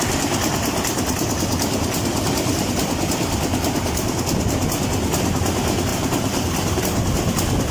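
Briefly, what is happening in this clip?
Motor-driven sugarcane juicer running steadily: its gear train and crushing rollers clatter with a dense, rapid ticking while cane is pressed through.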